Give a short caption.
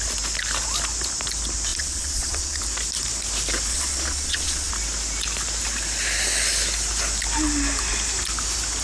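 People chewing and biting crispy deep-fried chicken wings, with scattered sharp crunches of the fried skin. A steady high hiss runs underneath.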